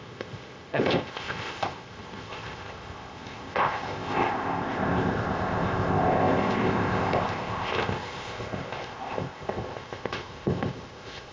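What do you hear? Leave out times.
Cardboard box and its packing being handled as a camera is unpacked. Scattered sharp knocks and clicks of the box and flaps against a wooden table, with stretches of rustling packaging.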